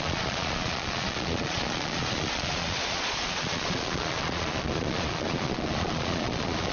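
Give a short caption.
Ocean surf breaking and washing up a sandy beach in a steady, loud rush, with wind buffeting the microphone.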